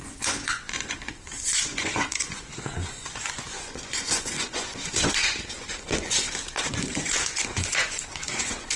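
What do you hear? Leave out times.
Foil wrapper of a Pokémon booster pack crinkling and tearing as it is opened and handled, with irregular sharp crackles.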